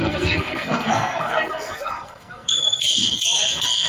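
Basketball sneakers squeaking on a hardwood gym floor, a quick run of short, sharp squeaks in the last second or so, over voices and chatter in the gym.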